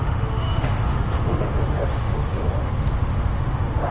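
A steady low rumble with a short, thin high-pitched beep during the first second, and faint voices in the background.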